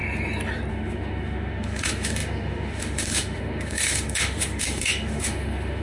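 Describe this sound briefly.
Raw sugarcane stalk being bitten and chewed.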